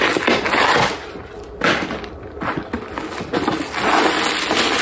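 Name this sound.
paper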